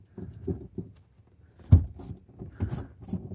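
Handling noise in a car interior: a scattered series of knocks and clicks, the loudest a sharp knock about two seconds in.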